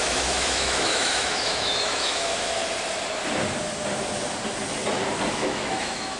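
Keihan 13000 series electric train running out of an underground station, a steady rumble with a faint steady whine, and two sharp clacks, about three and a half seconds in and near the end.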